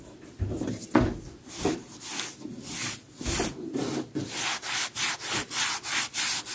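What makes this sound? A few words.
leather rubbing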